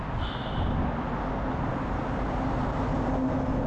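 Steady low rumble of a vehicle on the move, with a faint steady hum running through it.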